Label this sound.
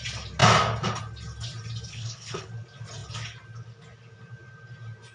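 tap water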